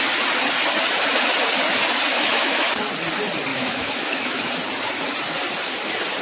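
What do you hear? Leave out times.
Stream water falling and splashing over rocks.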